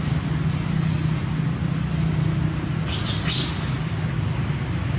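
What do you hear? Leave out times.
Steady low background rumble.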